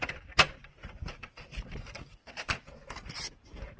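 Paper envelopes rustling and sliding against a printer's plastic feed tray as they are loaded by hand, with a string of small clicks and taps; the sharpest click comes about half a second in.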